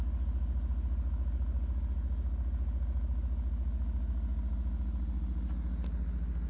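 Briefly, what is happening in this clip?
Mercedes-AMG GT R's twin-turbo V8 idling steadily and low-pitched as the car creeps out of its parking spot at walking pace, without revving.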